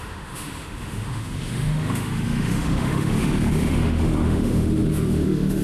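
A car drives past: its low rumble builds over a couple of seconds, holds, then fades away near the end.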